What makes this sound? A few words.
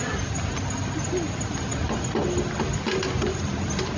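quail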